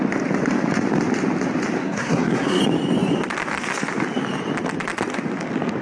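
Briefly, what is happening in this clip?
Fireworks and firecrackers going off all over a city in a dense, unbroken barrage of overlapping bangs and crackles, some close and sharp, many further off.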